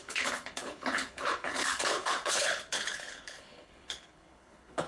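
Scissors cutting through a thin plastic water bottle, the plastic crackling and crunching for about three seconds, followed by two sharp clicks near the end.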